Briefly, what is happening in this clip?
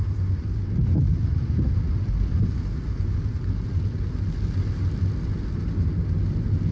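Car driving in heavy rain: a steady low road rumble under a fainter hiss of rain, with a few short low thumps scattered through.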